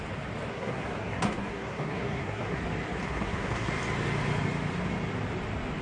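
Steady mechanical hum and whir in a small workshop, broken by two sharp clicks about a second and a half apart as loose wires are handled.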